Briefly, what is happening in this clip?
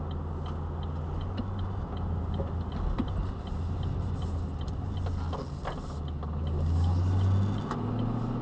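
A car's engine and tyre noise heard from inside the cabin while driving.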